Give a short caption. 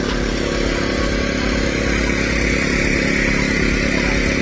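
Small engine running steadily at a constant speed, the kind that drives rescuers' generators and steel-cutting tools.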